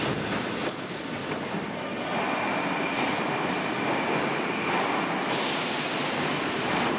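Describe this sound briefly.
A Moscow metro 81-717/714.5 'Nomernoy' train pulling away from a station.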